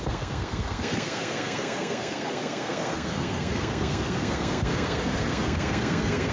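Sea surf breaking on the shore, a steady rushing hiss, with wind buffeting the microphone in gusty low rumbles.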